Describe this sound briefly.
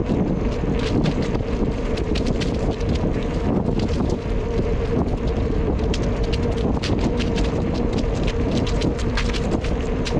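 Wind buffeting the microphone on a moving bicycle, over the rumble of the tyres on the trail. A steady hum runs underneath, with scattered light clicks and rattles.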